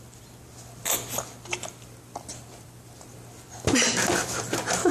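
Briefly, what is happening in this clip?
A baby gumming and sucking on a whole peach: irregular mouth clicks and smacks.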